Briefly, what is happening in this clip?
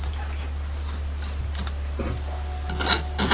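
Hand work with a knife and metal parts.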